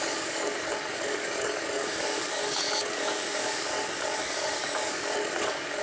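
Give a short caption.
Metal lathe running with a steel con rod spinning between centres while it is smoothed by hand, metal rubbing on the turning work.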